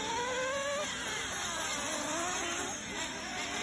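Several radio-controlled off-road race cars' motors whining, overlapping pitches rising and falling as the cars speed up and slow down around the track.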